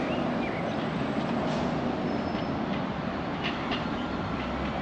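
Steady rumble of city street traffic, with two short sharp clicks a little past the middle.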